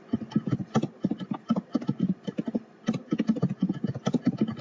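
Computer keyboard typing: a quick, uneven run of key clicks as a line of text is typed.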